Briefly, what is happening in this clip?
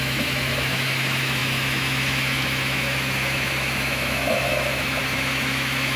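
Original Prusa i3 3D printer running while it lays the top solid layer over the infill: a steady whir of its fans over a low, even hum.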